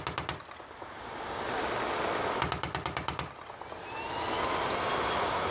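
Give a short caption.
M1A1 Abrams tank gunnery.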